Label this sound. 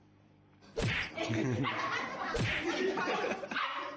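dog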